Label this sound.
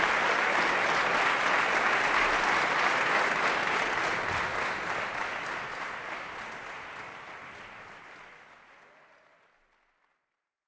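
applause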